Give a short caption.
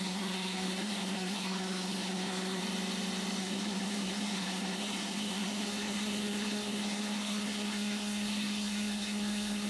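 Wood CNC lathe running a turning job: a steady motor hum under the hiss of the cutter shaving the spinning wooden blank.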